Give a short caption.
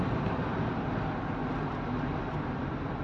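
A car driving, heard from inside the cabin: steady road noise with a low engine hum.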